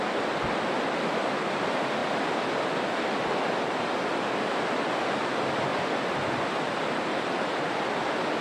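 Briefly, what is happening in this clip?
Spokane Falls in heavy flow: a steady, loud rush of whitewater pouring over the falls and churning through the rapids below.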